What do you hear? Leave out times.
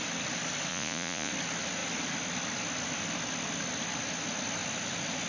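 Steady outdoor background noise.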